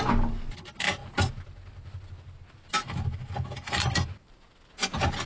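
Knocks and sharp metallic clicks as a snowblower auger's steel shaft and paddles are handled and turned over on a metal workbench during disassembly. About half a dozen scattered clicks over low handling rumble.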